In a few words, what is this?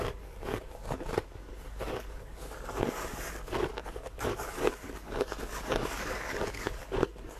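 ice chewing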